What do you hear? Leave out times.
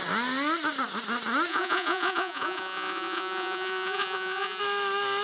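Husqvarna 353 two-stroke chainsaw running.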